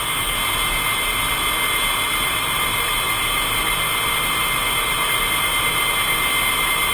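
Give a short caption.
Steady cockpit noise of a C-5 transport aircraft in flight.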